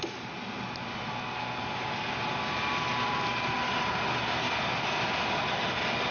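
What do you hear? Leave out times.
Model train running on a DCC sound-fitted layout: a rake of coil wagons rolls past with a steady rumble and hum and a few sharp clicks.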